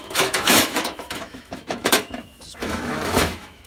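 Clunks and knocks of a Coleman camp grill being handled and tipped up onto its side on a wooden picnic table, with a brief metallic ring about two seconds in.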